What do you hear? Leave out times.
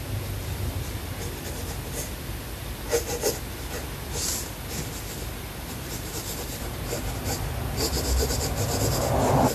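Pencil sketching on sketchbook paper: faint scratching strokes that start and stop.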